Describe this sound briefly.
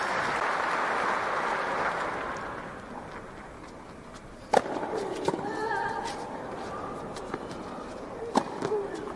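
Tennis rally.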